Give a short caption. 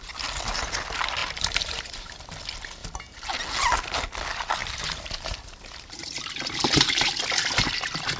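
Cucumber and cabbage pieces being tossed by gloved hands with wet kimchi seasoning in a stainless steel bowl.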